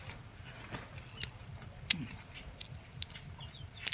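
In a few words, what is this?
chicken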